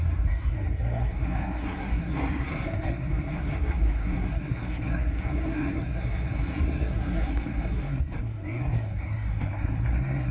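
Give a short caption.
Lancia Delta Integrale Group A rally car's turbocharged four-cylinder engine, heard from inside the cabin, accelerating hard and shifting, its note repeatedly climbing and dropping with a rising whine as it pulls.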